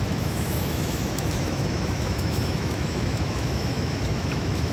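Steady low rumbling background noise with a thin steady high whine, and a few faint soft clicks of chewing on meat.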